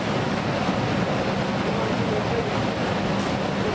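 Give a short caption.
Steady loud hiss of an automatic spray-painting line running, its spray guns and booth machinery going continuously.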